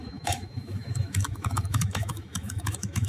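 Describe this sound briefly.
Typing on a computer keyboard: an irregular run of key clicks as login credentials are entered.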